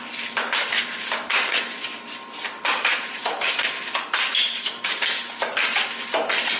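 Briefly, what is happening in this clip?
A deck of oracle cards being shuffled by hand.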